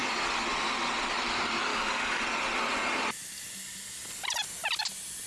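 Wyze robot vacuum running on a tile floor: a steady hiss of its suction fan and brushes that ends abruptly a little over two and a half seconds in. After that the background is quieter, with two short high-pitched chirps near the end.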